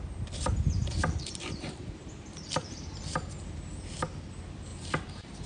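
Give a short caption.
Chef's knife slicing an onion on a thick wooden cutting board.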